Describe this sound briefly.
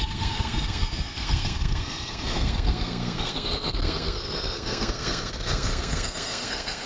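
SubSonex personal jet's small PBS TJ100 turbojet spooling up: a rising turbine whine over a steady rush of jet noise.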